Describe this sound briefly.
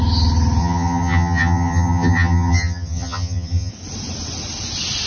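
Airbrush spraying base-coat paint.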